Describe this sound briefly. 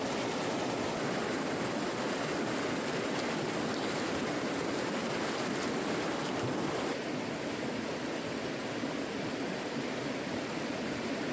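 Stream water running with a steady rush.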